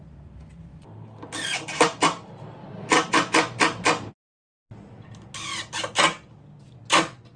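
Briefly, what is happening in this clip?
DeWalt cordless impact driver driving screws into wood in a run of short, sharp hammering bursts.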